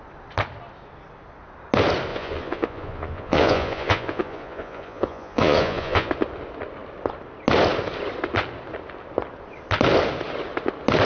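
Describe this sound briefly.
Argento Capri 30 mm 13-shot firework battery firing.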